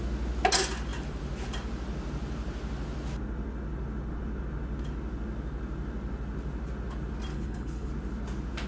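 Steady low rumbling drone, with one sharp knock about half a second in and a few faint ticks later.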